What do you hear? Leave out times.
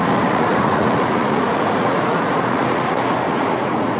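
Road traffic noise from an unseen vehicle.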